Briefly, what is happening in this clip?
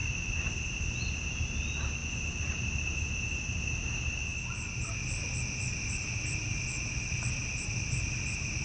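Evening chorus of crickets and other insects: steady, unbroken trills at two pitches.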